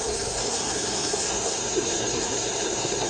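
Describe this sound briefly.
Small petrol engine driving the hydraulic pump of a rail weld trimmer, running steadily while the trimmer shears the excess metal off a fresh rail weld.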